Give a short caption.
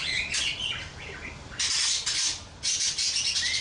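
Budgerigar (parakeet) warbling in a long, unbroken run of chattering chirps, clicks and scratchy notes.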